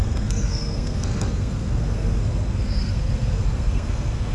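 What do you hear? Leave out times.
Steady low outdoor rumble throughout.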